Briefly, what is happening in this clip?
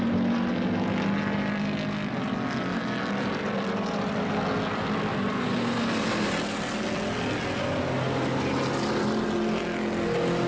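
Several hobby-class pickup race trucks running at racing speed together, their engines overlapping, each pitch rising and falling as they accelerate and lift through the turns.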